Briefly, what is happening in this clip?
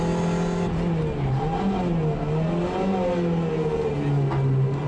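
Suzuki Swift GTi MKII rally car's 1.3-litre twin-cam four-cylinder engine, loud inside the cabin, driven hard through the gears with the note rising and falling.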